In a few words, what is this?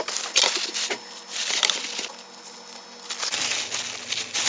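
paper towel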